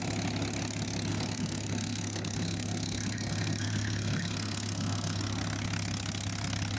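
P-51 Mustang's Packard Merlin V-12 engine running at low taxi power, a loud, steady, deep drone with propeller noise.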